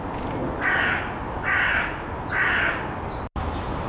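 Carrion crow cawing three times, about a second apart, each caw a harsh call of roughly half a second.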